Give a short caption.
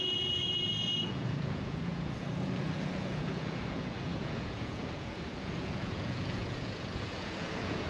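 Dense city traffic heard from a bicycle riding among cars: engines and tyre noise.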